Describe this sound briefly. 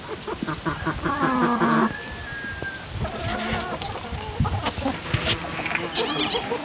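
Domestic hens clucking, several birds calling over one another in repeated runs of wavering calls.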